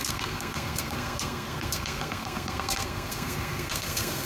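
A handful of sharp, light clicks and taps from the plastic oil funnel and dipstick being handled and lifted out of a motorcycle's oil filler neck, over a steady low hum.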